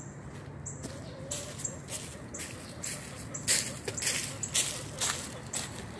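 A hen clucks briefly at the start. Then come crunching footsteps through dry leaf litter, about two steps a second, growing louder toward the middle.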